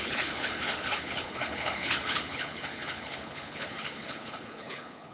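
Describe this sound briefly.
A passenger train drawn by a diesel locomotive comes slowly into a station.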